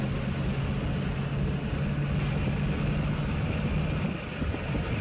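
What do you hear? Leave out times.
Ford 7.3 Powerstroke V8 turbo-diesel truck driving, heard from inside the cab.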